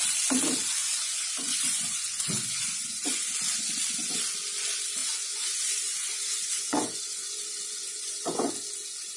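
Shredded cabbage and diced vegetables sizzling in masala in a non-stick pan over a medium flame, stirred and scraped with a wooden spatula; a few sharper scrapes stand out, and the sizzle grows quieter toward the end.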